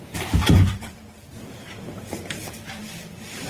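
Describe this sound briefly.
A parakeet's beak working at a small metal ring held out by hand, giving scattered small clicks and rattles.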